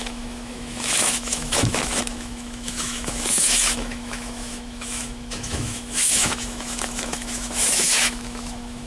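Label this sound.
record sleeves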